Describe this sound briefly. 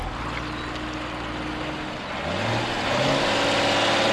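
2016 Chevrolet Corvette Stingray's 6.2-litre V8 idling and being revved several times, each rev rising and falling in pitch.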